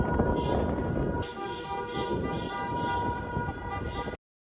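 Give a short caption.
Car horns held and honking in a celebratory motorcade, over a rumble of vehicles.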